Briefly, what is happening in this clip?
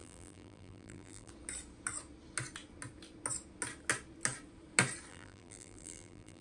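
Metal fork clinking and scraping against a ceramic plate while gathering noodles.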